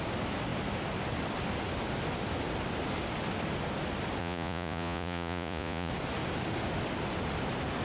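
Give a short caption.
Rushing water from river rapids below a waterfall.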